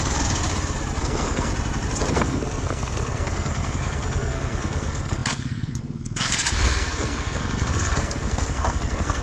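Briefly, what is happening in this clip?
Single-cylinder Hero XPulse 200 motorcycle engine running at low speed as it climbs a rocky dirt trail.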